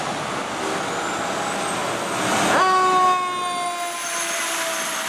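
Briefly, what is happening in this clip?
Pierce Velocity fire engine responding.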